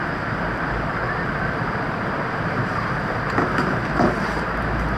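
Steady background noise in a small room, with two brief soft knocks about three and a half and four seconds in.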